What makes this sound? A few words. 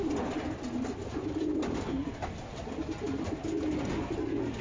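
pigeon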